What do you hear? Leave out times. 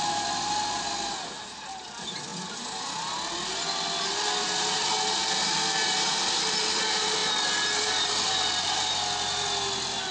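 Massey Ferguson 385 tractor's four-cylinder diesel engine working hard under load as its front blade pushes sand, the engine note wavering up and down with the load.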